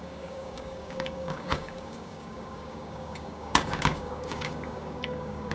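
Scattered clicks and light knocks from an O.S. FF-240 Pegasus metal model engine being handled and turned over by hand on a work mat. A pair of sharper knocks comes around the middle and another near the end.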